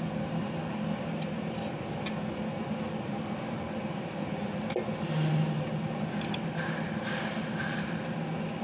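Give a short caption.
Steel driveshaft parts clinking and knocking a few times as they are handled and fitted together on a workbench, over a steady low hum.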